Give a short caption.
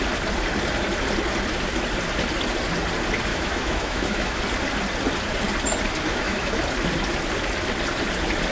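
Steady rush of a small stream flowing over rocks.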